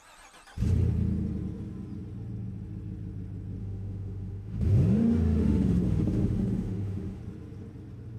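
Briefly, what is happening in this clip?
Chevy/GMC 6.2L V8 running through an MPI Turbo Series stainless cat-back exhaust.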